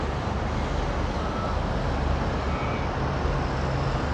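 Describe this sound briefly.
Steady road-traffic din of passing cars and trucks.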